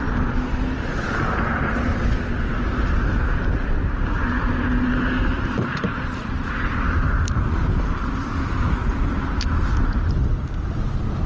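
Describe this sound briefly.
Steady rumble of wind on the microphone mixed with traffic noise from a highway bridge, with a few faint clicks.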